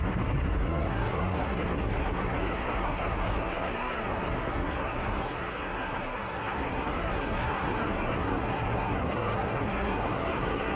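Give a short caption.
Small sea waves breaking and washing up a sandy beach: a steady surf hiss.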